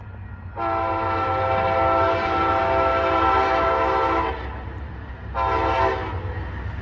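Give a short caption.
Train horn sounding a string of blasts.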